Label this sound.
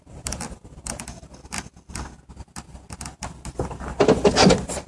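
camera handling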